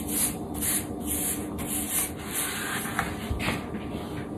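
Soft swishing of a cloth rag rubbed back and forth over a painted wooden board, working in a whitewash coat, in quick repeated strokes that die away about halfway through. A couple of faint clicks follow near the end.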